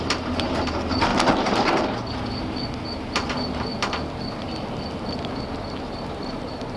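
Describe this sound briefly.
Poma detachable gondola cabin running along its haul rope, heard from inside.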